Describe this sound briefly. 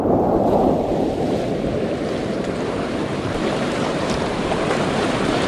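Class IV whitewater rapids rushing and splashing loudly around a kayak, heard through the kayaker's head-mounted GoPro microphone.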